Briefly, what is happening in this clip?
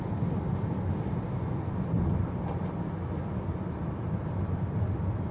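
Steady road and engine noise of a car driving at speed, heard from inside the cabin.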